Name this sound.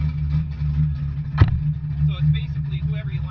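car engine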